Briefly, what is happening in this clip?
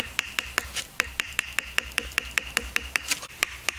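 Camp hawk axe hammering a wooden stake into the ground.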